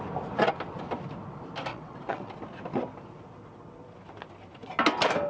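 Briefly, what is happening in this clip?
Plastic shroud of a truck's electric condenser fan clicking, knocking and scraping against the surrounding metal as it is wiggled out by hand.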